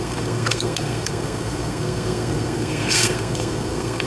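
Pokémon trading cards handled in a small stack, the front card slid off and tucked behind: two brief swishes of card sliding on card, one near the start and one about three and a half seconds later, with a few light clicks of card edges tapping in between and once near the end. A steady low hum sits underneath.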